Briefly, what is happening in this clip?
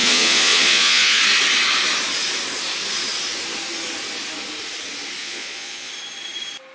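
A train passing at speed close by.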